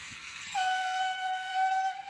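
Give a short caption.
Peckett 0-4-0 saddle tank locomotive running away with a brake van, a steady hiss of steam and running noise.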